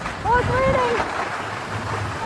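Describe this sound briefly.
Young voices calling out in long rising-and-falling shouts, several times, over a steady hiss of skis and a snowboard sliding on packed snow.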